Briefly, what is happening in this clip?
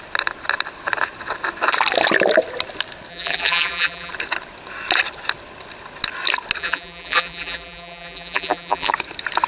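Sea water sloshing and gurgling, heard from underwater and at the surface among waves.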